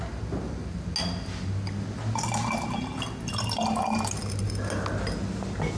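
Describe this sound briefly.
Laboratory glassware clinking as it is handled around a nitric acid reagent bottle.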